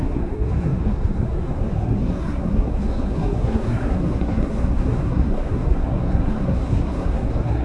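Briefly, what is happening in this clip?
A motorcycle engine running steadily while riding, its pitch holding fairly constant, under a steady rush of wind and road noise.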